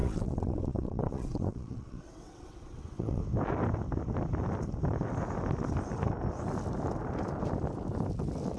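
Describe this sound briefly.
Arrma Kraton 8S 1/5-scale RC monster truck driving over loose gravel, heard through a camera mounted on its body. Its tyres and the stones make a dense crunching, rattling rumble.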